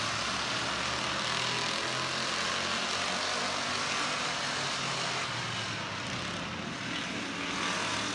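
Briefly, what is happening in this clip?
A field of hobby stock race cars running together on a short oval, many engines droning in a loud, steady mix that swells and fades as the pack goes round.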